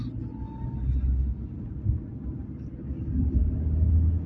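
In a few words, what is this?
rumble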